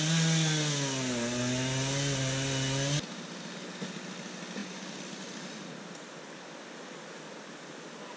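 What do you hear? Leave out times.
Rushing river rapids.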